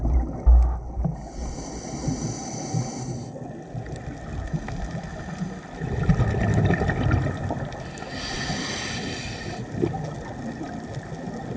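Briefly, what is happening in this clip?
A scuba diver breathing through a regulator underwater.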